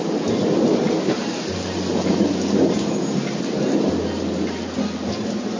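Heavy rain pouring steadily, a dense even patter of rain hitting surfaces.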